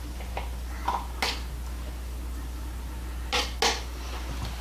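Metal spoon scraping sliced sausage out of a plastic bowl into a slow cooker: a few light clicks, then two sharp taps about three and a half seconds in, a third of a second apart.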